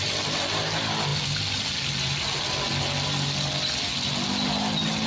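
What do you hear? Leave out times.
Fish frying in hot oil in a wok over a wood fire, a steady sizzle.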